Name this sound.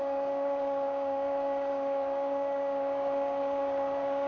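commentator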